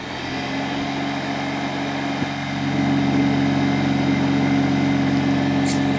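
Portable air compressor starting up and running steadily, pumping air into the PVC launcher's pressure chamber. It grows louder about three seconds in.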